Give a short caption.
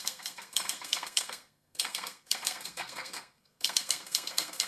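Typewriter being typed on in quick runs of keystrokes with short pauses between them.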